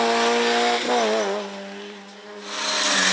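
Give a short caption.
Peugeot 106 hillclimb car accelerating hard up the course. The engine note climbs in pitch and drops at each upshift, over several passes that swell and fade.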